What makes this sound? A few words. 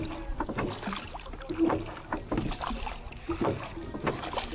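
rowboat oars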